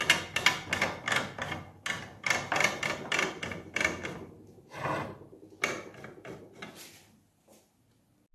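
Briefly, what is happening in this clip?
Screwdriver work on a small DIY CNC axis, turning screws into 3D-printed plastic carriage parts. It is heard as scattered scrapes and clicks.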